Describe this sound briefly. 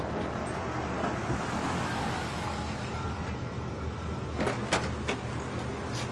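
A car's engine running steadily and drawing close.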